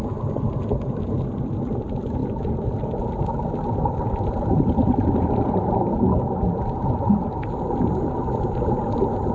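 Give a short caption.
Muffled underwater noise, a steady rumble with bubbling, heard through a waterproof camera housing.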